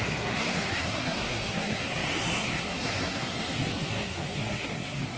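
Ocean surf washing onto a sandy beach in a steady hiss, with wind buffeting the microphone in a low rumble.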